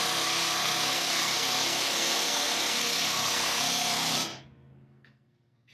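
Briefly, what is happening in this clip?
Cordless drill running under load into a wooden wall stud, in two runs.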